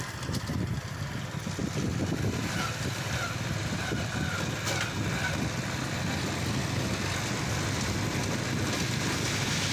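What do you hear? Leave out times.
Motorcycle engine running under way, with road and wind noise on the microphone.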